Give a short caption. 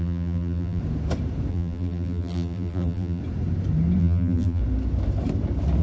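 City bus engine and drivetrain running as the bus drives, heard from inside the bus.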